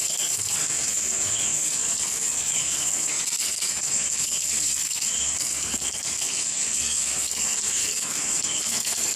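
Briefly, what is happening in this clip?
Tap water running over a screen-printing squeegee and splashing into a tiled sink as paint is rubbed off it by hand, with small splashes and clicks throughout.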